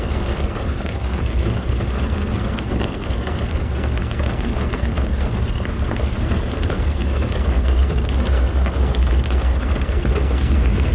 Soundscapes > Nature
rain in car (3)
Was in my car after work and recorded the sounds of the rain hitting from the inside
car, field-recording, nature, rain, rainstorm, storm, thunder, thunderstorm